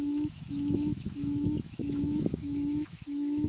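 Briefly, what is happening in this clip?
Buttonquail lure call played back on a loop.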